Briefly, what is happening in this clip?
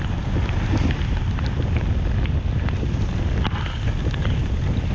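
Steady low rumble of a car driving on a wet road, with scattered faint ticks.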